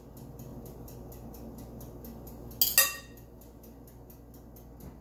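A metal spatula clinks twice in quick succession about three seconds in, with a short metallic ring after each; otherwise only a faint low background hum.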